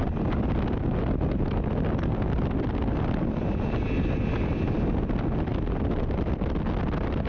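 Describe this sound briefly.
Wind buffeting the microphone aboard an open speedboat under way at speed, with the outboard motor and water noise blended into one steady rush.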